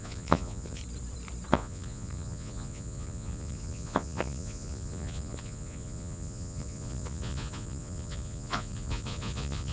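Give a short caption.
A steady, high insect chorus, with sharp clicks or knocks at irregular intervals, a dozen or so in all.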